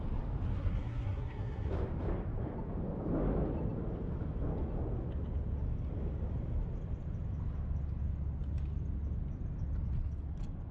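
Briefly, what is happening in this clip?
City street noise heard from a moving bicycle: a steady low rumble of wind and traffic, with louder swells of passing sound.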